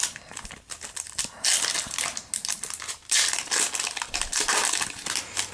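Foil Yu-Gi-Oh! booster pack wrapper crinkling in the hands and being torn open. The loudest crinkles and rips come about halfway through.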